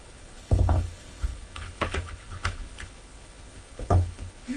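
Small plastic pigment jars being set down and shifted on a plastic palette tray: a few light knocks and clicks, the loudest about a second in and again near the end.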